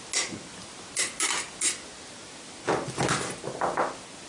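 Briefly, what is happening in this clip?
A metal spoon scooping a chickpea and pork mixture and clinking against glass jars and a plastic bowl as the jars are packed: irregular clusters of sharp clinks, many with a short glassy ring.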